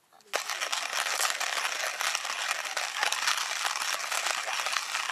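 Hand-cranked coffee grinder grinding coffee beans: a dense, steady crunching that starts suddenly just under half a second in.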